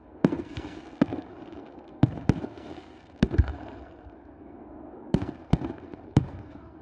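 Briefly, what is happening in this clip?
Fireworks display: aerial firework shells launching and bursting in a continuous barrage.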